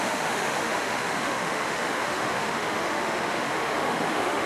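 Steady rushing wash of ocean surf breaking along a sandy beach.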